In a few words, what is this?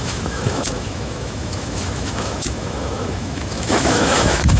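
lighter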